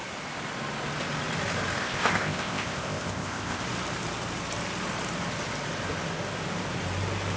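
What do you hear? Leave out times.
Four-wheel-drive engines working up a rutted sandy track.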